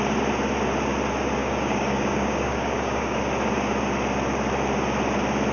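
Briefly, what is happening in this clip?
Steady drone of a light airplane's piston engine and propeller heard inside the cockpit, with a low hum under a constant rush of air noise.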